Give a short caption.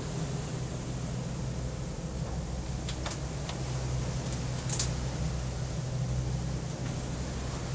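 A boat's engine running steadily under way, a constant low drone, with a scattering of sharp clicks and knocks on top.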